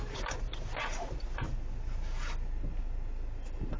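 Low engine and road rumble inside a car's cabin as it creeps forward, with a few light clicks in the first second and a half and a hiss that stops about two and a half seconds in.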